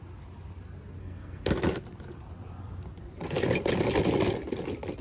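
Race car engines running, with a short loud burst about two seconds in and a longer, louder stretch from about three and a half to four and a half seconds.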